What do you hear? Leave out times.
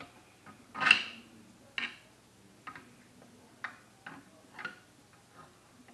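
Scattered small metal clicks and taps of hand tools on a part clamped in a bench vise.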